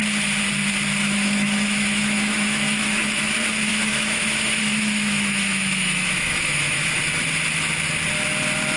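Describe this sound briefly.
Car engine heard from a camera mounted on the car, running hard while driving, its pitch stepping up and falling back several times with gear changes and lifts, over a steady rushing noise.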